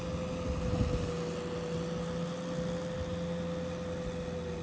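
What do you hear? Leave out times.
Tractor engine running steadily under load while its rear rotary tiller churns through a flooded rice paddy.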